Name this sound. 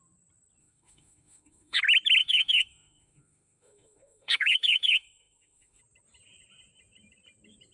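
bulbul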